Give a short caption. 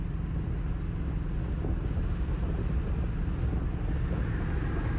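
Steady highway driving noise of cars at speed, road and engine rumble, as an old Ford Mustang runs in the next lane.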